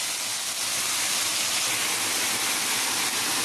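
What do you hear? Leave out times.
Chopped onion, eggplant, bell pepper and garlic sizzling as they fry in hot oil in a kazan.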